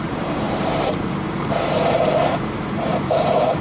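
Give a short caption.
Compass pencil lead scratching across paper as the compass is swung round to draw a circle, in four separate strokes.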